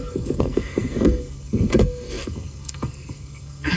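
Small clicks and taps of an 8 mm metal bolt and socket being handled as the bolt is unscrewed by hand from a car's rear-deck speaker mount, the sharpest tap about a second in. A faint low hum runs underneath in the second half.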